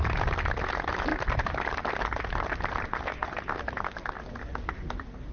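A crowd applauding, the clapping thinning to a few separate claps and stopping about four and a half seconds in.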